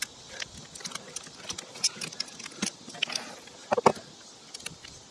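Scattered light metallic clicks and scrapes of a screwdriver and pliers working solid wires onto the terminal screws of a Square D Pumptrol pressure switch, with a louder pair of clicks about three and a half seconds in.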